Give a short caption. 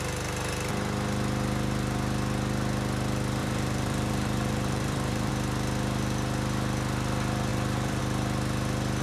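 Walk-behind lawnmower's small single-cylinder engine running steadily at a fixed speed.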